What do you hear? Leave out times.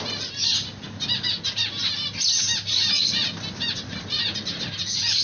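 Caged finches and lovebirds calling in many short, sharp chirps and squawks, with wing fluttering.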